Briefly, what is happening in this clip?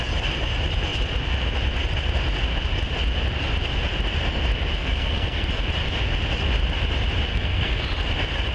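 Freight train of covered hopper wagons rolling steadily past, with a continuous rumble of wheels on the rails and a steady high-pitched ring over it.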